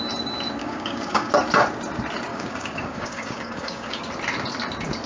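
An induction cooktop beeps as its control button is pressed, then kitchenware gives two or three sharp clanks, followed by faint clatter at the sink.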